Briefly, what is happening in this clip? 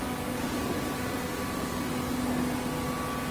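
Automatic horizontal hydraulic baler for coconut fibre running: a steady machine hum with a few clear steady tones. Sharp clicks or knocks break in now and then.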